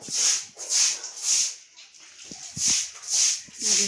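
A brush sweeping a wet concrete floor, in regular swishes about two a second.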